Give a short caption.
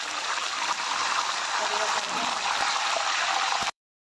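Loud, even sizzling of food frying in hot oil.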